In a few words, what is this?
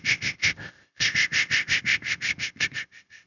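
breathing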